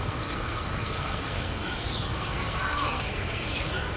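Wild birds calling in the woods: many short falling chirps, a steady held note for the first second and a half, and a longer, fuller call about three seconds in.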